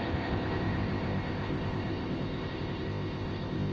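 Helicopter in flight, heard from inside the cabin: a steady drone of engine and rotor noise with a constant hum, unchanging throughout.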